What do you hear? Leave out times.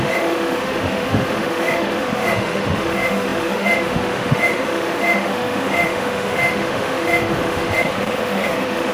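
Steady room hum and hiss of running equipment.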